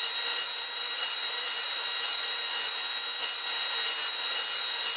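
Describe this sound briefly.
Mini lathe running with a steady high-pitched whine while abrasive paper is held against the spinning aluminium part, adding a rubbing hiss: the finished part is being polished.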